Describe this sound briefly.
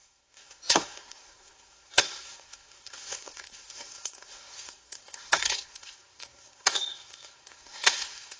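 An axe chopping into a dead log.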